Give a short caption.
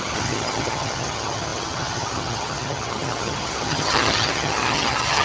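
00 gauge model Class 73 locomotive and a rake of eight model coaches running round a layout.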